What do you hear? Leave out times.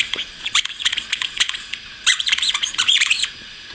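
Puppies at play.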